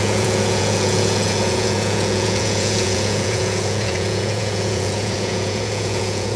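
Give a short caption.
Engine of a Challenger self-propelled slurry tanker running steadily under load as it drives across the field, pulling its slurry-injector tines through the soil, with a steady hiss above the hum.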